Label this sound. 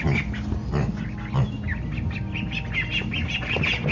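duck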